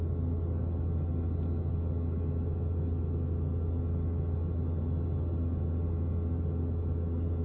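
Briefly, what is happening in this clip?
Cabin noise of a Boeing 717-200 in flight, heard from a seat beside its tail-mounted Rolls-Royce BR715 turbofan engines: a loud, even drone with a strong low hum and several steady whining tones over it.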